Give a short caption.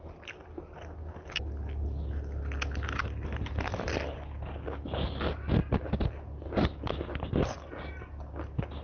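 Close-miked biting and chewing of crisp food, potato chips and fresh lettuce, with many sharp, irregular crunches.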